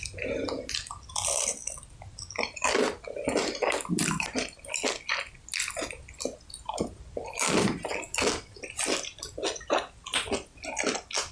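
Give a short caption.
Close-miked chewing and biting of breaded chicken nuggets, with many irregular crunches and crackles.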